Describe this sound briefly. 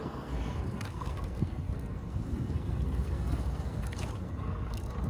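Sportfishing boat underway: a steady low rumble of engine and rushing water and wind, with a few light clicks or knocks now and then.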